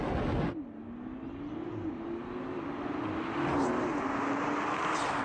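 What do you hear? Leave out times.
Toyota Supra and Nissan GT-R sports cars accelerating hard side by side in a drag race, the engine note climbing and dropping back at each upshift.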